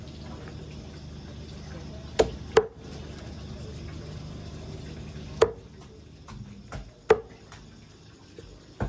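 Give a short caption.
Meat cleaver chopping whole raw chickens into pieces, blade striking through meat and bone into a wooden chopping block.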